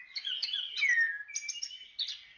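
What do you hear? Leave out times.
Chestnut-capped thrush (anis kembang) singing non-stop: a fast, varied stream of chirps, trills and whistled phrases with almost no pauses.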